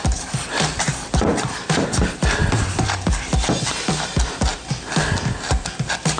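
Ground sausage meat being packed by hand into a stainless steel sausage-stuffer canister, with irregular dull thumps and knocks several times a second. The meat is being pressed down to force out air pockets before stuffing.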